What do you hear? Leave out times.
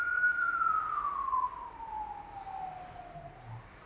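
An emergency-vehicle siren wailing as a single tone.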